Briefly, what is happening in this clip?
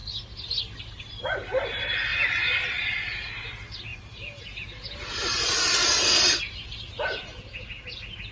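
A person breathing deeply and audibly through the nose in time with squatting up and down: a longer drawn breath.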